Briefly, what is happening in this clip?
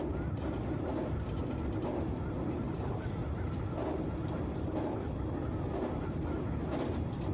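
Hanshin 9300-series electric train running along the line, heard from inside the front car: a steady rumble of wheels on rail with scattered light clicks.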